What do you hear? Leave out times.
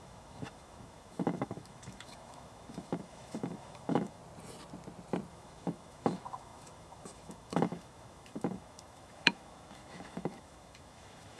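Soft taps, clicks and knocks of hands and a utensil handling food in a wooden bowl.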